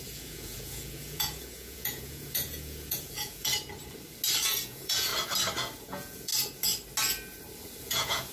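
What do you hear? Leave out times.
A cooking utensil stirring onion rings in butter in a stainless steel frying pan, clicking and scraping against the metal at irregular intervals over a faint steady sizzle.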